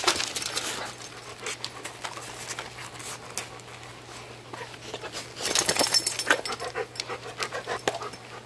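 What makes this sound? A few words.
dog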